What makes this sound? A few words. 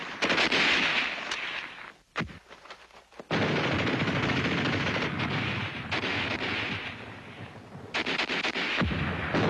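gunfire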